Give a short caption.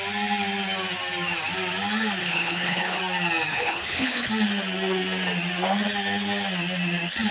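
Rotary tool with a sanding drum whining as it sands rust off a steel hacksaw frame. Its pitch wavers up and down throughout.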